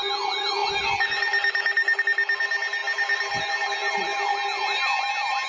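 Several weather alert radios sounding their alarms together. A siren-like warble sweeps up and down about three times a second, and steady alert tones join it about a second in.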